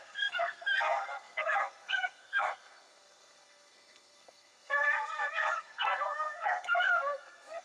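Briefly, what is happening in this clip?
Beagle hounds baying on a rabbit's track, the calls overlapping in two long runs of near-continuous bawling.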